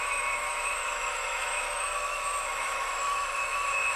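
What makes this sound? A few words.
model excavator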